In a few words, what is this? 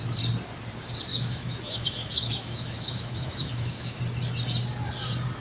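birds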